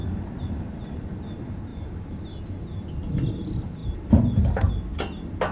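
Hand pallet truck rolling a steel skip into place, its wheels squeaking in a quick, even run of high chirps, then several sharp metallic clunks a little past the middle as the truck is handled. The vacuum unit's diesel engine keeps up a steady low hum underneath.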